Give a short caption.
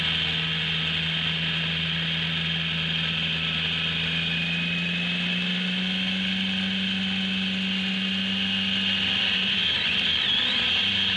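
Motorcycle engine running under way, its pitch rising and dipping with throttle changes and gear shifts.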